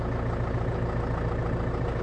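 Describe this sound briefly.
New Holland tractor's diesel engine idling steadily, freshly started after a repair.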